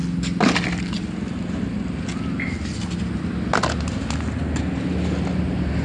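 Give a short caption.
Hard plastic toys knocking as they are dropped into a plastic basket and set down on the ground.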